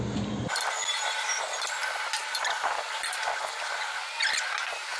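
Light clinks and taps of utensils against dishes, a few scattered strikes with the sharpest about two seconds in and a small cluster near the end. A low background hum stops abruptly just under a second in.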